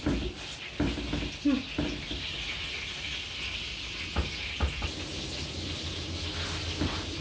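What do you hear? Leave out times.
Bazlama flatbread dough sizzling in a lightly oiled electric pan: a steady frying hiss.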